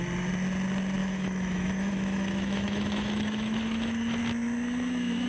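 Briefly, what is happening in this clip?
Sport motorcycle engine running hard on a racetrack, heard from on board, its note rising and falling with the revs through the corners.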